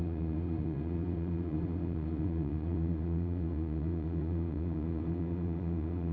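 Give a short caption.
Boeing 737-800 cabin during climb, its CFM56-7B turbofans at climb power: a steady low rumble of engine and airflow with several steady humming tones over it, the buzzsaw tone of the fan.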